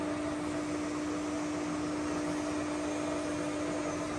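Steady mechanical hum with one clear, unchanging tone over a faint even noise, as from an electric motor or fan running.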